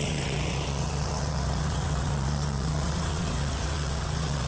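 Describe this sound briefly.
Small engine of a DR Field & Brush Mower running steadily at working speed.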